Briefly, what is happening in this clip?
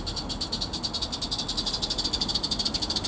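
Live steam garden-railway locomotive (a Roundhouse Lady Anne) chuffing with a fast, hissy exhaust beat, growing louder as the train draws near and passes.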